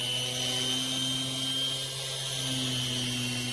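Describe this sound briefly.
Corded electric polisher running steadily at medium speed with a 1000-grit sanding disc pressed against an oxidized plastic headlight lens. A continuous motor hum with a high whine, its pitch wavering slightly.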